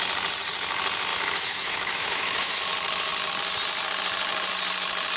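Model live-steam engine and water pump running off a small vertical boiler: steady mechanical running noise with a hissing pulse about once a second.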